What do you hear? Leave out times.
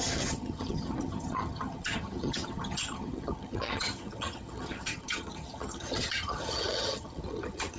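Close-up eating sounds: two people chewing and smacking on rice and mutton eaten by hand, with many scattered sharp mouth clicks and a few short breathy bursts.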